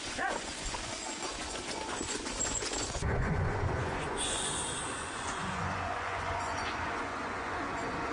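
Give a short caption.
A flock of goats and sheep moving along a stony path.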